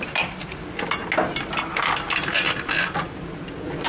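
Irregular metallic clicks and clinks of hand tools and a makeshift puller bolt being handled and fitted at a Polaris Ranger 800's primary drive clutch.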